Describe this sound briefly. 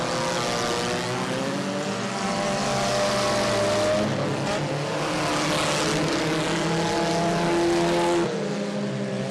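Engines of several small cars in a mini-car demolition derby, revving hard at once, their pitches rising and falling and overlapping, over a rough haze of noise from the cars on the dirt.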